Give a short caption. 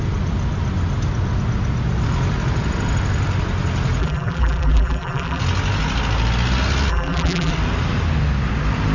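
Heavy street traffic: jeepneys, cars and motorcycles driving past close by, a steady low engine rumble.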